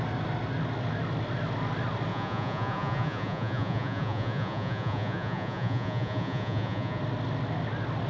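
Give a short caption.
Detroit Diesel 8V71 two-stroke V8 running steadily at idle. Behind it, sirens sound more faintly: a quick yelp early on and a slow rising-and-falling wail later.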